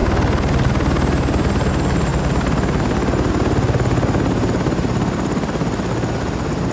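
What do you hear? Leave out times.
A Helibras AS350 Esquilo police helicopter's turbine and rotor running steadily, heard inside the cabin in flight.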